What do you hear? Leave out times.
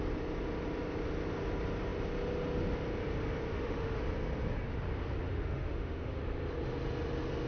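Yamaha MT-07's parallel-twin engine running at a steady cruise on the road, its note drifting gently up and down with small throttle changes, over a low rumble.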